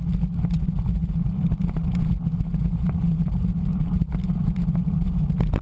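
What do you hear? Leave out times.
Steady low rumble of a mountain bike rolling fast over a wet gravel dirt road, the tyre noise and frame vibration picked up through a bike-mounted GoPro, with scattered small clicks of grit and stones.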